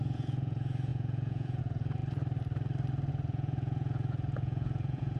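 Motorcycle engine running at a steady, even pace as it is ridden along.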